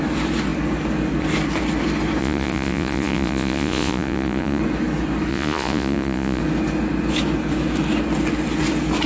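Paper towels being handled and wrapped around raw potatoes: soft, scattered rustles and one sharper knock about five and a half seconds in, over a steady low hum.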